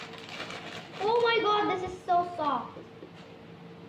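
A young girl's voice making two short wordless vocal sounds, about a second in and again near the middle. In the first second there is faint rustling from the clear plastic bag she is opening.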